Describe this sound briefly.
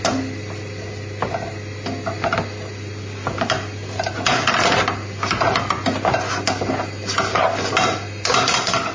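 Wire potato masher pounding and scraping boiled potatoes in a saucepan.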